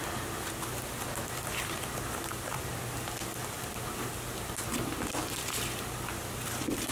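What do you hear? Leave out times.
Butter slime with foam beads being stretched, swirled and pressed flat by hand, giving irregular soft crackles and little pops that come in clusters with quiet stretches between.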